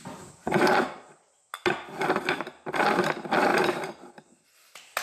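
Rubbing and scraping of objects being handled by hand, in three short bursts, with a sharp click near the end.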